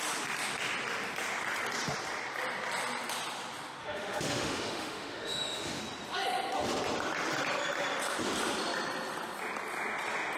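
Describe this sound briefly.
Table tennis rallies: the ball clicking off the bats and the table in quick succession, echoing in a sports hall. Voices run in the background.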